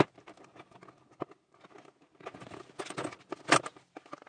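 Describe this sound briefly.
Doll packaging being handled and opened by hand: irregular rustling and scraping in spells, with a few sharp clicks.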